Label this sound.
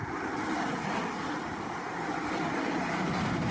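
wind and tyres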